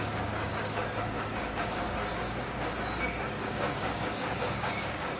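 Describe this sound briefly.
Crawler bulldozer's diesel engine running under load while its steel tracks squeal and clank as it pushes rock fill.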